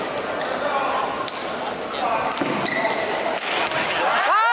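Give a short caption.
Badminton play in a sports hall: sharp racket hits on the shuttlecock and squeaks of court shoes, over steady spectator chatter.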